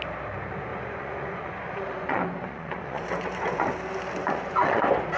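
Hyundai crawler excavator's engine running steadily while its bucket works through soil and dry brush. From about two seconds in there is a string of sharp cracks, snaps and knocks, the loudest near the end.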